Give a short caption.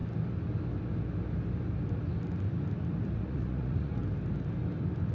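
MBTA Green Line light-rail train running through a subway tunnel, heard from inside the car: a loud, steady rumble of wheels on rail with a low hum underneath.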